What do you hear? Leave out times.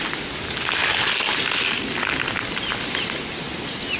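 Footsteps crunching on gravel, in two spells.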